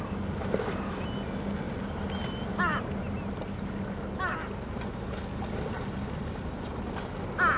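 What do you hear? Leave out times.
A bird calling outdoors.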